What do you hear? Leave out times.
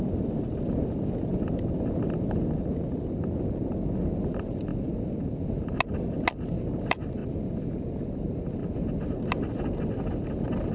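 ATV being ridden over a snow-covered track: a steady low rumble of engine and wind on a camera mounted on the machine, with a few sharp clicks or knocks scattered through.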